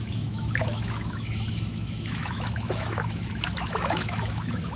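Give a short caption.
Hands splashing and sloshing in shallow muddy water while feeling for fish.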